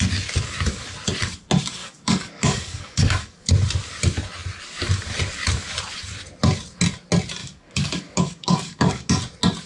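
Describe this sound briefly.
Wooden spoon stirring sugar into toasted semolina in a stainless steel pot.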